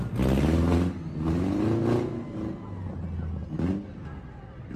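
Off-road tough truck's engine revving hard in several surges, its pitch climbing and dropping with each blip of the throttle.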